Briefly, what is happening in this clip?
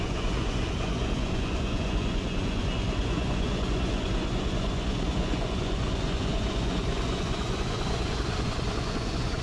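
Class 50 diesel-electric locomotive 50015's English Electric 16CSVT V16 engine working hard under load ("thrash"), heard from the leading coach.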